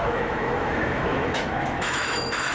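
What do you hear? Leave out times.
Steady low rumble of the steamship's machinery and propeller wash churning as she backs toward the dock.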